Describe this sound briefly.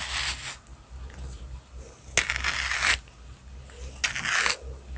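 A banana being peeled.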